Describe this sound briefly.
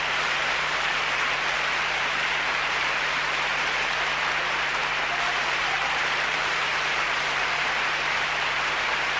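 Audience applauding steadily and evenly, with a low steady hum underneath.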